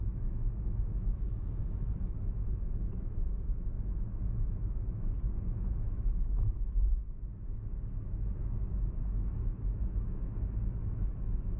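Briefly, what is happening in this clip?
Car driving on city streets: a steady low rumble of engine and tyre noise.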